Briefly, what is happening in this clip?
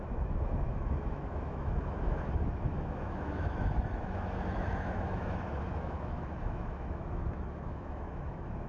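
Wind rushing over the action camera's microphone while a scooter is ridden fast, with the scooter's engine and road noise running underneath. The level swells and eases a few times as speed changes.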